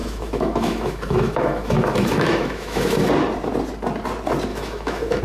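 A cardboard shoebox and its bent coat-hanger wire being handled and adjusted: scattered light knocks, clicks and rustles of wire against card, the sharpest knock a little under three and a half seconds in.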